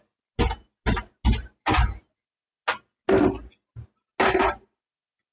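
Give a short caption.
Household items being set down and moved about on a table: a string of knocks and thunks.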